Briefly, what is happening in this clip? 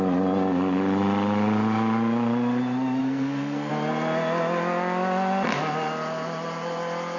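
Ford Fiesta R5 rally car's turbocharged 1.6-litre four-cylinder engine at full effort through corners: the revs drop under braking and climb again as it accelerates away, in several passes that cut abruptly from one to the next.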